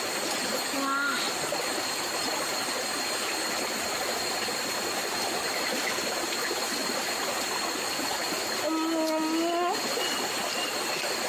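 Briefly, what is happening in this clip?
Steady rush of running water, like a small stream, without a break.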